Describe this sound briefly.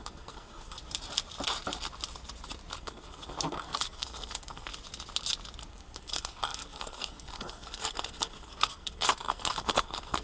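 A baseball card pack's wrapper crinkling and tearing as it is ripped open by hand, with many small sharp crackles throughout.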